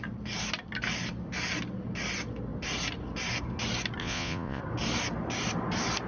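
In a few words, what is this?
spray can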